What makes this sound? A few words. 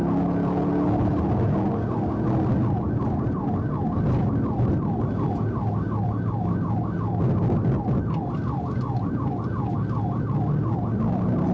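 police siren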